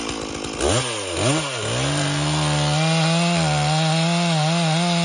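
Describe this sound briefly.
Stihl MS461 two-stroke chainsaw idling.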